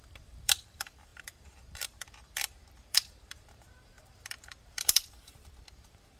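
Hard plastic clicking and tapping as the PCV valve (oil separator) diaphragm cap is handled and pressed back onto the plastic valve cover of a BMW 528i engine. The clicks are irregular and sharp, loudest about half a second in, about three seconds in, and as a quick double click about five seconds in, over a low steady rumble.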